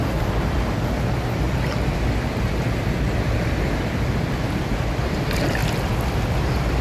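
Steady rush of shallow floodwater flowing down a waterlogged street, with wind rumbling on the microphone.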